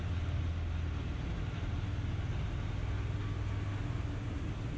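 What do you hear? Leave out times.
Steady low hum with a rushing hiss from a live-bait tank's circulating pump and water flow, starting abruptly.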